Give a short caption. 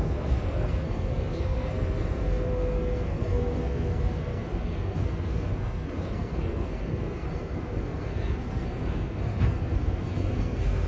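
Inside an R188 subway car running on elevated track: a steady rumble of wheels and running gear.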